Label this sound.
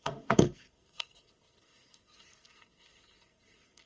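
stapler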